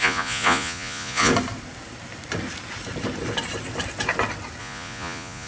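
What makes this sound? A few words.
spatula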